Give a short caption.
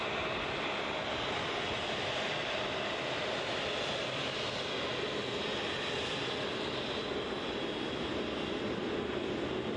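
Airbus A380's four turbofan engines running as the airliner taxis past.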